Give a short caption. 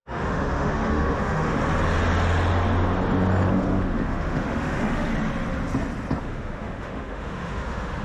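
A train running, a loud steady rumble with a low hum and a hiss.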